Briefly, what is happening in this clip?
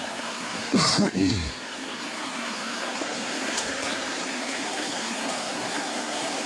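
Stream running steadily.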